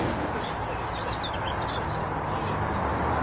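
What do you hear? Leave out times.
Goldfinches chirping at the nest.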